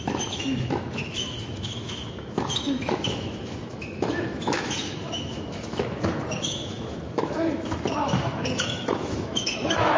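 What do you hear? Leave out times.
A doubles tennis rally on an indoor hard court: rackets striking the ball in a steady exchange, with shoes squeaking on the court between strokes.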